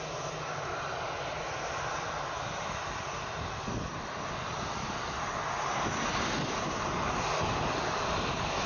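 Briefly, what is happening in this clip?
Airbus A320-216's CFM56 turbofan engines, heard close by, spooling up for takeoff.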